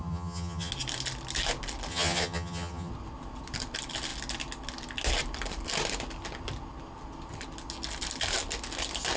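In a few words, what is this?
card pack wrapper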